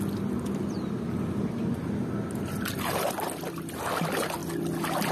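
Small boat moving across still water, with a steady low hum throughout; from about halfway through, water sloshes and splashes a few times at the hull.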